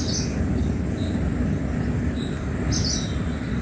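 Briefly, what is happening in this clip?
Birds calling.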